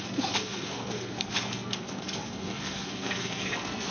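Plastic packaging rustling and crinkling in irregular bursts as packaged goods are taken off a shelf and put into a shopping basket, over a steady low hum.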